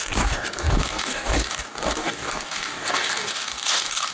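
Footsteps crunching over dry grass and twigs, with dull thumps about once every half second early on, then rustling and crackling of pine cones and dry twigs as hands handle them near the end.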